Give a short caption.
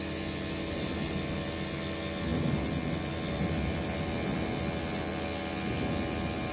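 CNC stone machine's spindle running steadily, its water-cooled bit milling an oval cutout in a stone slab: a constant machine hum with several held tones over grinding noise.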